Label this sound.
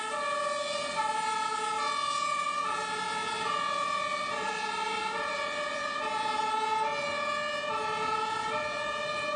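fire engine siren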